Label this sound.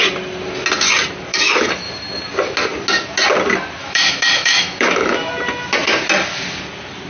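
spoon in pot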